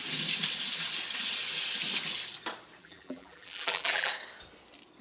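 Kitchen faucet running into a stainless steel sink as a spoon and strainer are rinsed under it, shut off sharply about two and a half seconds in. Quieter clinks of utensils and a short splash follow.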